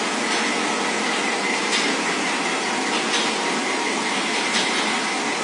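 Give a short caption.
Steady running noise of a train, with a faint high whine and scattered light clicks.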